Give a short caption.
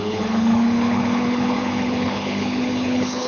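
Table-mounted 1.5 kW router motor just switched on.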